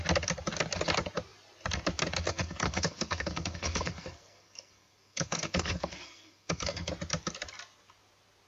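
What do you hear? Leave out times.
Fast typing on a computer keyboard.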